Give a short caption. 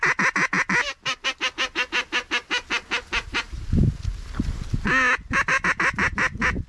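Duck call blown in hen-mallard quacks to bring in approaching ducks: a long, loud opening note.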